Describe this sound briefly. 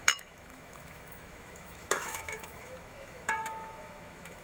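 Metal ladle clinking and scraping against an aluminium cooking pot and a glass bowl as curry is ladled out. The clinks come irregularly, about eight of them, several with a short ring.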